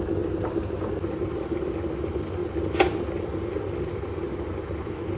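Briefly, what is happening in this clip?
Stainless-steel electric kettle rumbling as the water comes to the boil.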